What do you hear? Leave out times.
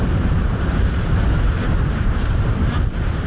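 Wind rushing and buffeting over a helmet-mounted camera's microphone while riding a snowmobile, with the sled's engine rumbling underneath.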